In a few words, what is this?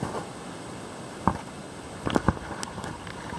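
knocks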